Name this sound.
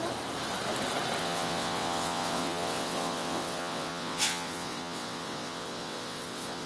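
ambient noise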